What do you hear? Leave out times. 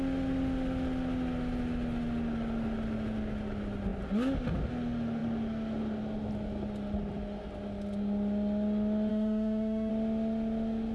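2020 Porsche 718 Spyder's naturally aspirated 4.0-litre flat-six with sports exhaust, running under light load with the revs slowly falling.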